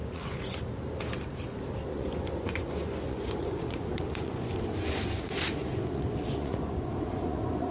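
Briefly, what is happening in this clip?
Fire of dry leaves and sticks crackling in a small metal fire pit: irregular sharp pops and snaps over a steady low hiss.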